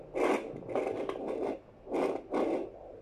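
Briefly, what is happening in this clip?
A Contec Sonoline A pocket fetal doppler gives out scraping, crackling noise from its speaker as the gelled probe slides over a pregnant belly, searching for the baby's heartbeat.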